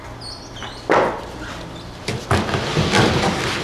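A large cardboard shipping crate being handled and lifted off its pallet: a single knock about a second in, then cardboard scraping and rustling as the crate top slides up.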